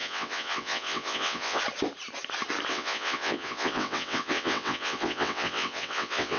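Green plastic hand balloon pump worked in rapid, even strokes, each stroke a rasping rush of air, with a short break a little after one and a half seconds in. The pump is pre-inflating a clear globe balloon to stretch it out and open its seams.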